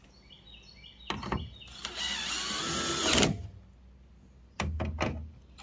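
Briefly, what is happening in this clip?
DeWalt 20V cordless drill/driver driving the tail light's 8 mm bolts back in.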